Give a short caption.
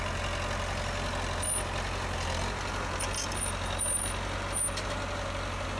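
Heavy diesel earthmoving machinery running steadily with a deep, constant hum.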